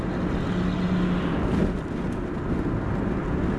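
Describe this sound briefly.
Steady road and engine noise inside a moving car.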